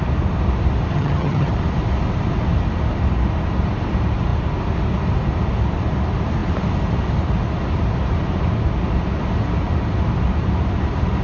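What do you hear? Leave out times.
Steady in-flight cabin noise of a Boeing 787-8 heard from a window seat beside its GEnx-1B engine. A deep, even rumble of engine and airflow, with a faint steady high whine over it.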